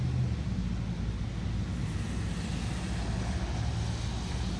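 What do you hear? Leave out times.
City street traffic: a steady rumble of passing vehicles.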